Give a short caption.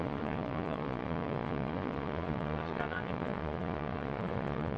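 Bus engine and road noise heard from inside the cab while driving at a steady pace, with a low hum that comes and goes.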